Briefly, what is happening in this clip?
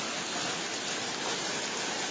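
Heavy rain mixed with hail falling on stone paving and a wooden platform, a steady, unbroken hiss.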